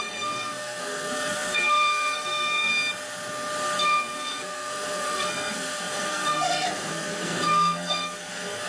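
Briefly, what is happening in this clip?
CNC router spindle whining at a steady pitch while its bit carves a wooden bed panel.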